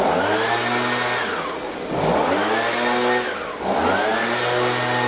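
Handheld electric air blower switched on three times: its motor whirs up to speed, winds down in falling pitch twice, then runs steadily, blasting debris off the tractor's hood cowling.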